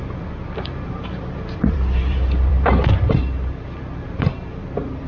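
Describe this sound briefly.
A basketball being shot and bouncing on a hard outdoor court, striking the hoop.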